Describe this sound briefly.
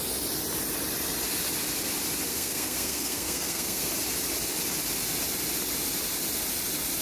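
Water pouring over the top of a closed canal lock gate and falling into the lock chamber below: a loud, steady rushing noise.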